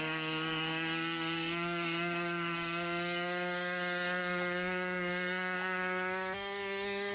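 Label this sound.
model engine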